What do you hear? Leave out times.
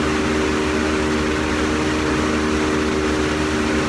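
Steady machine hum: a few fixed low tones under an even hiss, unchanging.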